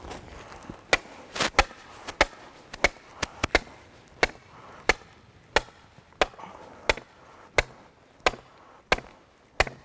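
A hammer driving a wooden silt-fence stake into the ground: about sixteen sharp knocks at a steady pace of roughly one and a half a second, starting about a second in and stopping near the end.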